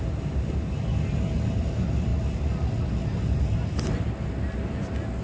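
Wind buffeting the microphone as a steady, fluttering low rumble, with a faint steady hum underneath.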